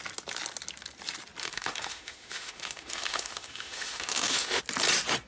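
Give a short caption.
Hands squeezing and kneading slime, with dense crackling and popping of trapped air.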